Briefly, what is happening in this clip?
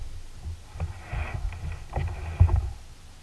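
Kayak paddling.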